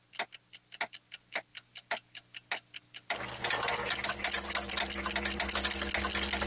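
Clock ticking quickly and evenly, several ticks a second. About three seconds in, a low steady hum swells in beneath the ticking.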